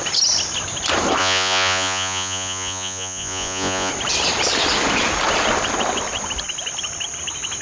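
Water splashing in several bursts as rhesus macaques swim and thrash through the water, the loudest about half a second in. Under it, insects keep up a steady rapid chirping.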